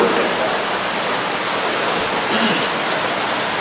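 Steady, even hiss of background noise with no clear pitch.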